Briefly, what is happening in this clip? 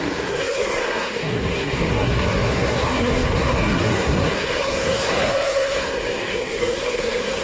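Onboard recording of a ZMR250 quadcopter's four T-Motor 1806 2300kv brushless motors spinning 5x4.5 props: a buzzing whine of several close tones that swoops up and down with the throttle through the flight.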